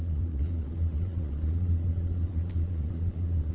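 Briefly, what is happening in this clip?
Steady cabin noise inside an Embraer 145 regional jet descending on approach.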